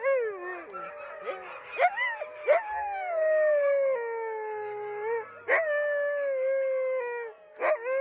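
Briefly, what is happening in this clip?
A pack of dogs howling together.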